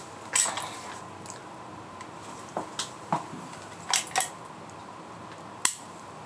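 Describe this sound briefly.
Manual caulking gun squeezed to lay a bead of polyurethane construction adhesive along a foundation crack: irregular sharp metallic clicks of the trigger and plunger rod, some in quick pairs.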